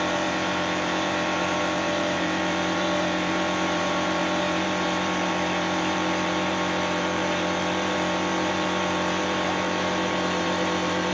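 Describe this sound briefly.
Gravity-feed paint spray gun hissing with compressed air as it sprays paint, over a steady machine hum.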